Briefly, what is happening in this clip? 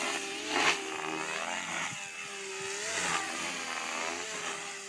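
Compass Warp 360 electric RC helicopter flying aerobatics at low head speed: rotor blades whooshing and the electric motor whining, its pitch wavering up and down with each manoeuvre.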